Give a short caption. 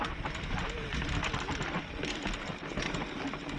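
Mountain bike rolling slowly down a rough dirt forest trail: tyre noise on dirt, with frequent sharp clicks and knocks from the bike rattling over roots and stones, and a low wavering hum.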